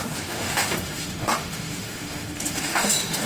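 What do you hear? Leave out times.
Hammer blows: about six sharp, irregularly spaced knocks.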